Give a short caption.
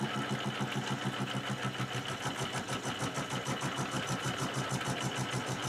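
Milling machine cutter running at about 400 rpm and cutting metal, with a fast, even chatter as it bites.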